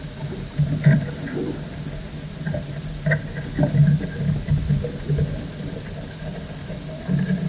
Indian Camp Creek Park, Foristell, Missouri, USA - Indian Camp Creek Fence
Contact mic recording from a wood plank fence that sits in a clearing capturing the sound of vegetation scraping its surface when the wind gusts
11 September 2021, ~15:00